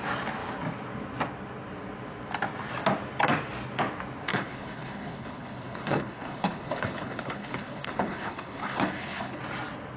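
Small wooden drawers of a vintage apothecary cabinet being slid and knocked shut: a series of sharp wooden knocks and short sliding rubs, the loudest knocks clustered about three to three and a half seconds in and once more near the end.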